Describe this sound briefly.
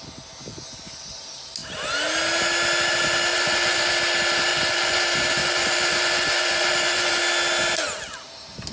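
Handheld heat gun switched on with a click.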